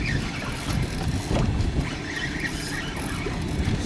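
Wind rumbling on the microphone over the steady noise of a boat under way on open water.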